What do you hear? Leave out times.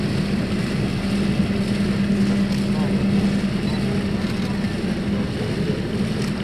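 Engines of several military patrol boats running with a steady drone as the boats get under way across the water, with faint voices in the background.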